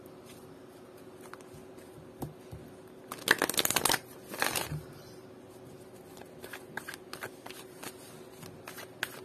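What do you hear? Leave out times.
Oracle card deck shuffled by hand.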